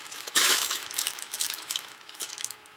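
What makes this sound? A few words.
plastic bag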